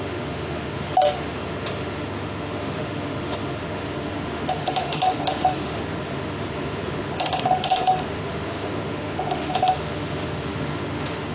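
A sharp click about half a second in, then three short runs of light clinks and taps, like small hard objects being handled, over a steady background noise.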